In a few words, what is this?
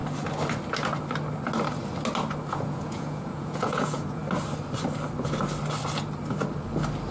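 chopsticks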